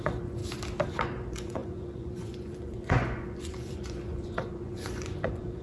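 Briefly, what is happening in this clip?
Light metallic clicks and taps from the pistons and crank of a Copeland Discus semi-hermetic compressor being worked by hand and with a screwdriver.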